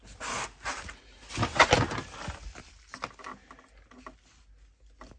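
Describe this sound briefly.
Clicks, taps and scrapes of metal handling as a brass thermostatic valve insert on a Polypipe underfloor heating manifold is turned by hand.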